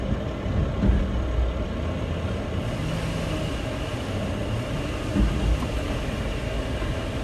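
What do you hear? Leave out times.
Distant chainsaw running in on-and-off stretches at a tree's base, over a steady low background rumble.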